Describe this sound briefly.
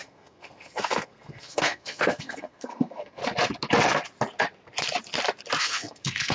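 A cardboard hobby box being opened and foil trading-card packs handled, with irregular crinkling, rustling and tearing of wrapper and cardboard.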